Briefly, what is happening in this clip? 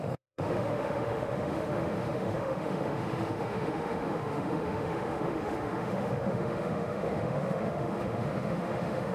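Steady roar of a gas torch burning as the pig carcass is singed.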